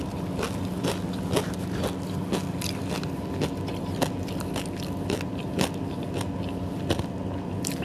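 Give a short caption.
Close-up mouth sounds of a person eating: biting and chewing with many small wet clicks and crackles.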